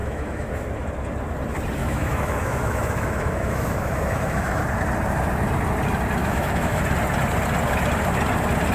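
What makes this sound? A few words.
threshing machine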